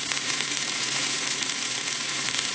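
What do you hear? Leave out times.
Wire-feed welding arc crackling steadily while a buildup bead is laid around a mild steel shaft, with a few sharp pops.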